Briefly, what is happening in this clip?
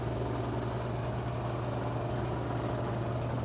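Hydrovac analyzer brake-booster test machine running steadily with a low motor hum while it holds a brake booster under vacuum and hydraulic pressure.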